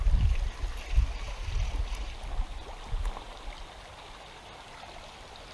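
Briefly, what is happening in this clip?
A river's water running steadily, with low rumbling bumps now and then.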